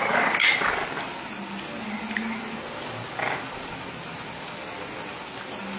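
Puppies squeaking and yelping: two sharp cries right at the start and just under half a second in, and a weaker one past the middle, over a fast, steady run of high chirping.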